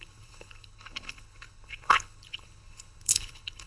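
Hard lollipop being sucked and moved in and out of the mouth close to a microphone: small wet mouth clicks, with two louder clicks about two and three seconds in.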